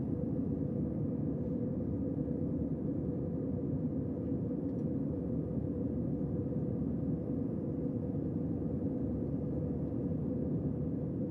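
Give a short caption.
Steady engine and airflow noise inside the cabin of an Airbus A320-family airliner in flight, an even low rush with a faint steady hum that does not change.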